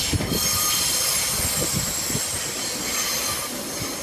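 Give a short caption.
Northern Class 142 Pacer railbus rolling past as it pulls in.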